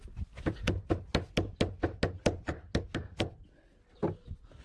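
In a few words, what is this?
hammer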